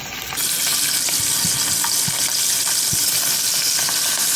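Chicken thighs frying skin side down in hot oil in a large pot: a steady sizzle with scattered pops and crackles, which grows louder about half a second in.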